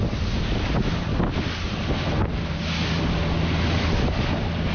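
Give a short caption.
Wind buffeting the microphone and spray hissing along the hull of a Stabicraft 2050 Supercab aluminium boat running through choppy water.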